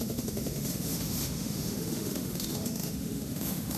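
Small minibike engines running with a steady buzz as the race bikes ride around the course, over the voices of a crowd.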